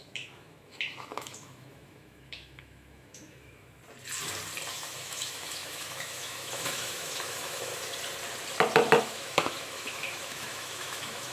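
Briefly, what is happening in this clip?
Sliced onions frying in hot oil in a pan, stirred with a metal spoon.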